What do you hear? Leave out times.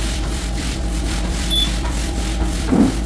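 Soft rubbing sweeps of a long-handled roller spreading floor finish over hardwood, over a steady low hum.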